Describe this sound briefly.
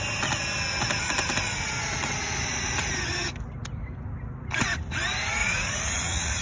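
Cordless drill spinning a forage-sampling core probe into a hard-core round hay bale, a steady motor whine whose pitch sinks slowly as the probe bores deeper under load.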